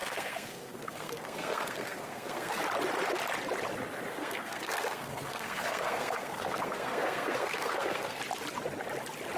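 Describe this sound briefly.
Small waves lapping and splashing against the shore.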